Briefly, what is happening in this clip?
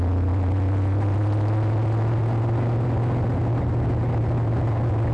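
Street stock race car's engine heard from inside the car, very loud and steady.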